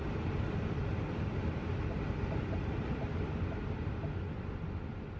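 Car air-conditioning fan blowing hard inside the cabin, a loud, steady rush with a low rumble. It eases off gradually through the second half as the fan speed is turned down.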